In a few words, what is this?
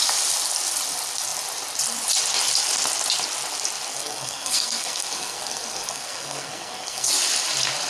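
deep frying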